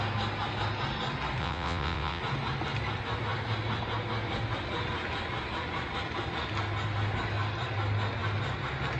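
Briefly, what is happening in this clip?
O gauge model passenger train rolling past on the layout track: a steady rolling rumble from the cars' wheels.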